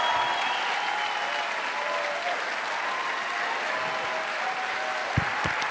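Audience applauding steadily, with a few short low thumps near the end.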